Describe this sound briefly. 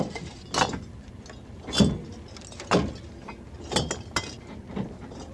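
Hollow fired-clay blocks knocking and clinking against each other as they are picked up and stacked by hand.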